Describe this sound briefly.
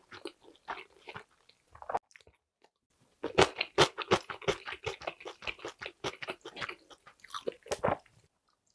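Close-miked eating of a large meat dumpling: wet chewing and mouth clicks in long bursts, separated by short pauses.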